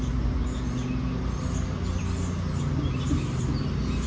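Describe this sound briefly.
Outdoor garden ambience: wild birds chirping in short, scattered calls over a steady low hum.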